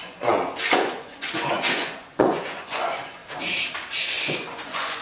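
Short, loud vocal bursts about every half second, like shouts and forced breaths, during a heavy barbell back squat. There is a sharp knock about two and a half seconds in and two hissing breaths near the end.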